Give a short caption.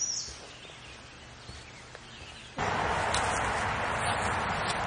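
Outdoor garden ambience: a few faint bird chirps and soft steps on loose soil.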